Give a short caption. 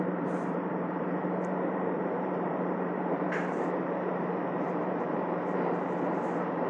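Subway car interior noise: a steady rumble with a constant low hum and a faint higher whine, with a few short sharp clicks scattered through.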